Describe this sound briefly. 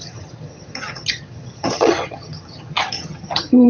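Eating rice and fish curry by hand from a steel plate: soft wet squishes and small clicks as fingers mix the rice, and chewing.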